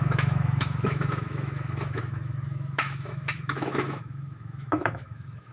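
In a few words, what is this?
motorcycle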